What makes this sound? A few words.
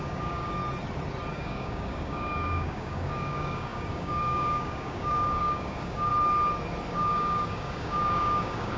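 reversing alarm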